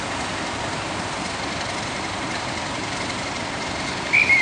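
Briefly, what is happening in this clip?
Class 31 diesel locomotive's English Electric V12 engine running loudly.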